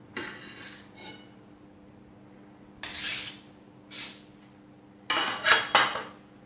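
Metal knife and spatula scraping and clinking against a metal cake pan and a china plate while a slice of semolina cake is cut and served: a few separate scrapes, the loudest group about five to six seconds in.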